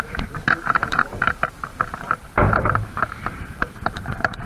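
Footsteps on a debris-strewn floor: a quick run of crunches and sharp clicks, with a duller thump about halfway through.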